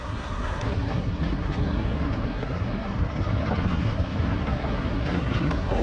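Rushing, splashing water under a tube raft sliding down a water-slide rapids channel, with wind buffeting the microphone. A brief falling voice sound near the end.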